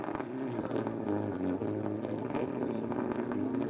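Rally car engine at full stage pace, its note rising and falling repeatedly as the driver shifts gears and lifts, with a few sharp clicks scattered through it.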